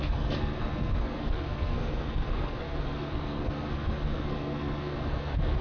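Steady background hum and hiss, like a fan or air conditioner picked up by a webcam microphone, with uneven low rumbling and a couple of faint knocks.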